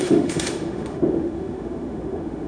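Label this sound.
plastic wrapper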